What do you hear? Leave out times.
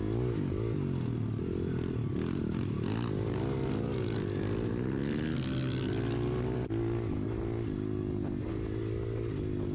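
Small single-cylinder four-stroke pit bike engines being ridden: the pitch climbs and drops again and again as they are revved up and eased off through the gears.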